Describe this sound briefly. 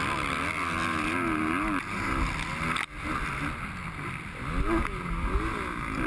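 Dirt bike engine revving up and down again and again as the throttle opens and closes, with a steady rush of noise over the helmet-mounted microphone.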